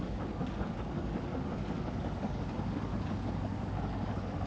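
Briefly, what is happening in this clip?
Komatsu D61EX crawler bulldozer working: its diesel engine runs steadily under load, with clattering steel tracks.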